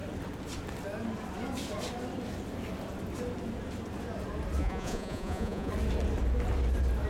I used a Zoom H6 holding in my hand and entered metro station and ...